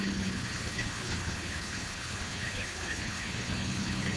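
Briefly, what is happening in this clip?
Jeep engine running steadily at low revs as the Jeep crawls over rocks in a creek bed, a low even hum.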